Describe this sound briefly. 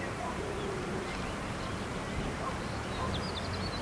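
Outdoor ambience: a steady hiss with a low hum under it and scattered faint bird chirps.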